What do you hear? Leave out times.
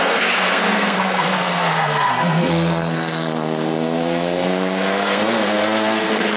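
Mitsubishi Lancer Evo II rally car's turbocharged 4G63 four-cylinder at full throttle on a hillclimb, with tyre noise as it approaches.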